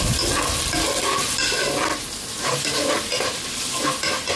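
Garlic, onion and ginger sizzling in hot oil in a pot while a metal spoon stirs them, clicking and scraping against the pan many times.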